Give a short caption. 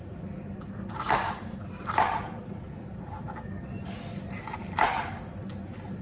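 Chef's knife cutting a red bell pepper on a plastic cutting board.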